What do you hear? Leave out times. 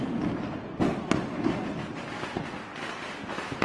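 Fireworks going off: a dense, irregular string of bangs and crackles with no pause.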